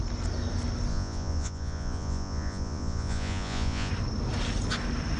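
Steady outdoor ambience: a low rumble and hiss with a constant high-pitched tone over it, and a few faint clicks.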